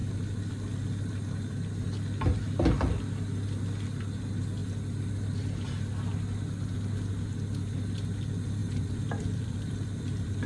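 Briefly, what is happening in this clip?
Lamb and spinach sizzling in a pan while a wooden spoon stirs them, with a steady low hum underneath.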